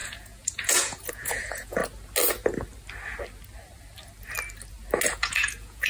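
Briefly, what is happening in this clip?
A baby chewing food held in his fingers: faint, irregular mouth smacks and chewing clicks, with a few louder smacks along the way.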